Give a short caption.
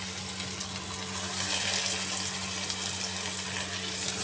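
Bread rolls deep-frying in hot mustard oil in a kadhai.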